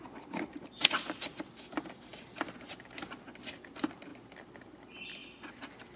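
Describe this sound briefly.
Hands refitting the ASC actuator, its cable and electrical connectors in a car's engine bay: irregular clicks, taps and light rattles of plastic and metal parts.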